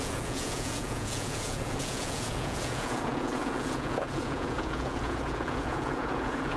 Hoofddorp, Nederland - Car Wash
The first half of a 6 minute carwash, that operates fully automatically.